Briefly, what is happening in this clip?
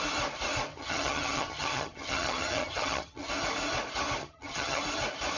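Mercedes OM603 turbo diesel inline-six being cranked over by its starter, cutting in sharply and turning steadily without catching. The engine does not fire because its glow plugs are not working.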